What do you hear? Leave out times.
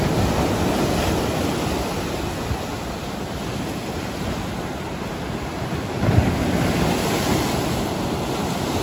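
Surf breaking over rocks and washing up a sandy beach: a continuous rush that swells and eases with each wave. Wind buffets the microphone.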